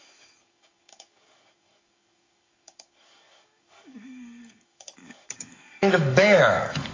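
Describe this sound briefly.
Sparse computer mouse and keyboard clicks over a faint steady hum.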